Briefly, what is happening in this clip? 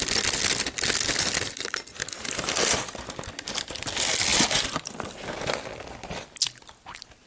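Dry, square crunchy cereal pouring out of a crinkling plastic bag liner into a ceramic bowl.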